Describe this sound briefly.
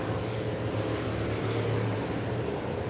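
Thunder Bomber dirt-track stock cars running together around the clay oval.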